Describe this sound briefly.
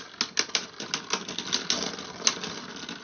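Two Beyblade spinning tops clashing in a plastic stadium.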